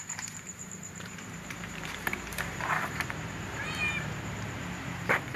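A domestic cat meows once, briefly, about three and a half seconds in. Scattered short clicks and rustles from cats eating at their dishes surround it, over a low steady hum.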